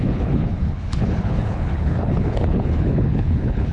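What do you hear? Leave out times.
Toyota LandCruiser 70 Series four-wheel drive towing a camper trailer, driving slowly down a rocky dirt track and getting louder as it approaches. Its tyres crunch over stones, with a few sharp clicks.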